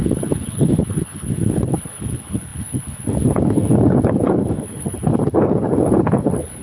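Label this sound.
wind noise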